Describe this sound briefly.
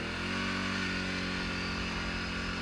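ATV engine running at low revs.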